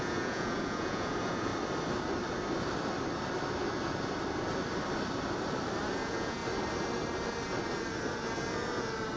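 HobbyZone Delta Ray's electric motor and propeller whining in flight, heard from a camera mounted on the plane, over a steady rush of wind. The whine sags in pitch at the start and rises again about five and a half seconds in.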